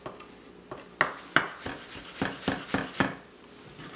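Chef's knife dicing ginger slivers on a plastic cutting board: a series of irregular knocks of the blade hitting the board, roughly two to three a second, the loudest a little over a second in.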